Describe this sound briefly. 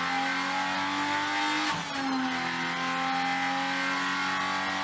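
Stellantis Hurricane 3.0-litre twin-turbo straight-six running on an engine test rig.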